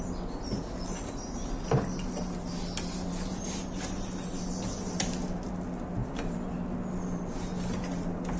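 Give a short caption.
Raw pork chops being turned and rubbed with seasoning in a metal tray.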